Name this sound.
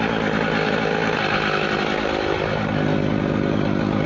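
chainsaw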